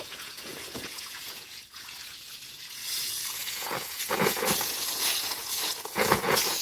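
Water spraying from a garden hose onto a stone and concrete wall: a steady hiss that grows louder about three seconds in, with louder spurts of splashing around the middle and again near the end.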